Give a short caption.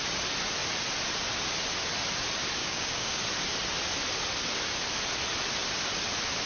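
Loud, steady hiss of static, even and unchanging throughout and strongest in the highest pitches.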